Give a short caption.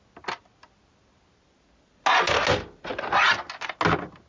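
A VHS cassette and its cardboard sleeve being handled: bursts of plastic clicks, knocks and rubbing.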